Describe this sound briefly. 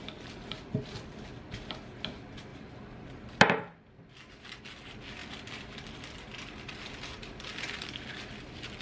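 Wooden rolling pin working over tortilla dough pressed between sheets of wax paper on a wooden table, with a few light knocks.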